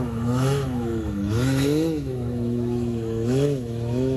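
Side-by-side UTV engines revving hard through deep mud water, the pitch rising and falling several times as the throttle is worked, with bursts of splashing from the spray.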